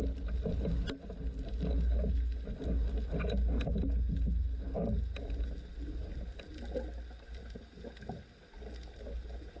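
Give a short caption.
Underwater sound through a camera housing on a speargun: a heavy low rumble of water rushing past, with scattered clicks and knocks.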